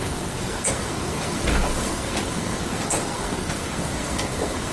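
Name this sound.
clay sculpting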